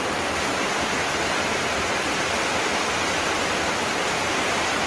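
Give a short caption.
Heavy rain pouring steadily onto leaves, bare earth and a paved path: a dense, even hiss with no single drops or thunder standing out.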